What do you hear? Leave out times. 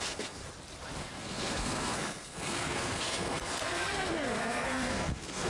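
Rustling and brushing of a quilted tent wall and of handling against the camera microphone.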